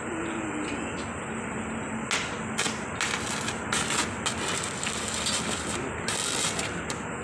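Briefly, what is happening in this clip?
Stick arc welding on a steel barrier pipe.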